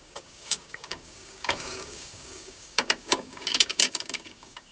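Metal clicks and scrapes of a billet being set into a mini lathe's chuck and the jaws closed on it with a chuck key, with a quick run of sharp clicks about three to four seconds in.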